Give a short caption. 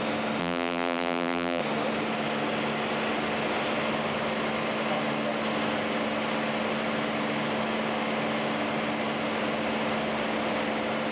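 Piper Cherokee Warrior II's four-cylinder Lycoming engine and propeller droning steadily in flight, heard from inside the cabin, with a constant hiss of airflow over the airframe.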